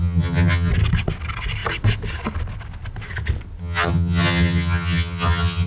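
Microfiber towel wiping leather-cleaner residue off a leather car seat: several scratchy rubbing strokes of cloth on leather, with one short sharp sound about three and a half seconds in.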